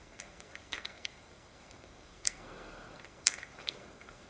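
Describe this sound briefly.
Scattered clicks and taps of 3D-printed plastic gear-puzzle pieces being handled and pressed onto their connectors.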